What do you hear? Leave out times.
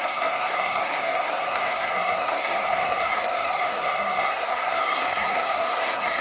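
Small metal-cutting bandsaw running steadily as its blade cuts through metal stock.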